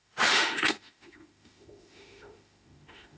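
A short hiss on a video-call microphone ending in a sharp click within the first second, then the call audio drops to silence for about three seconds.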